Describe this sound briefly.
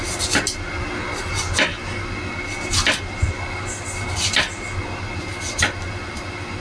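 Ceramic knife slicing through a tomato into wedges, the blade knocking on a wooden cutting board with each cut.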